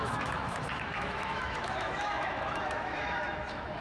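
Live indoor soccer game sound: players shouting and calling to each other over running footsteps, with many short sharp taps and knocks.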